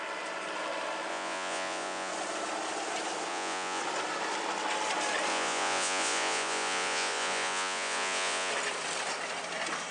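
A Kinze 2300 planter's row units and drive clattering as it passes close while planting no-till soybeans, over the steady running of the International 3588 2+2's six-cylinder diesel. The clatter builds to its loudest about five to seven seconds in, with a few sharp clicks near the end.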